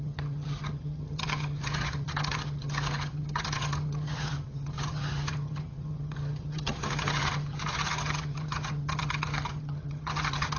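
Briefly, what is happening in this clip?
Small RC car being handled and turned over in the hands.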